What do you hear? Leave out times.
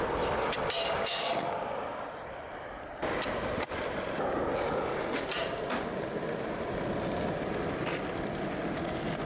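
Skateboard wheels rolling over a hard court surface, with a couple of sharp clacks of the board hitting the ground.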